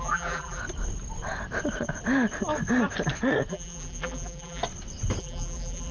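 Crickets chirping steadily in a fast, even pulse. Around the middle come three short calls in quick succession, each rising and falling in pitch, the loudest sound here, with a few faint clicks scattered through.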